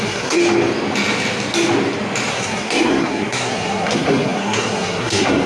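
Automatic Velcro and webbing cutting machine punching round shapes from tape, one sharp clack per cut about every 1.2 s (five cuts), over the steady hum of its motor.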